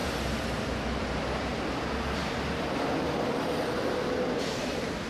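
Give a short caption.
Street traffic: vehicle engines running and cars passing, a steady road noise with a low engine hum that comes and goes.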